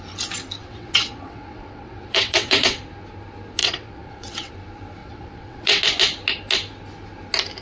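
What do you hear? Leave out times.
Miniature stainless-steel toy kitchenware, a tiny pot and a toy pressure cooker with its lid, clinking and clicking as it is handled: scattered short metallic taps, some ringing brightly.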